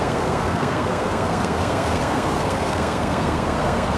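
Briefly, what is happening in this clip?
Steady rushing of a fast-flowing muddy river running high.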